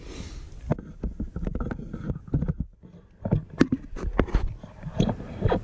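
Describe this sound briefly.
Close handling noise of a rubber hose being worked onto a fitting under a plastic housing: irregular clicks, knocks and scrapes.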